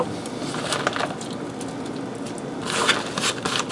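Wooden spoon stirring a thick cream sauce in an enamelled cast iron skillet, with soft scrapes and squishes. About three seconds in comes a short run of light clicks and rustles as shredded Swiss cheese is tipped in from a plate.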